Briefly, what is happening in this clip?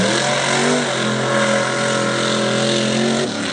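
Mud truck engines revving hard under heavy load as the trucks plow through deep mud, the engine pitch dropping and climbing again several times, with mud spraying.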